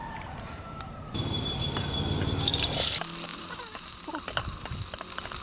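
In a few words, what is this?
frying onions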